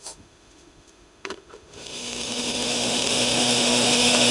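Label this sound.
snowblower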